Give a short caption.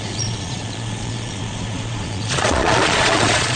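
A person jumping into a swimming pool.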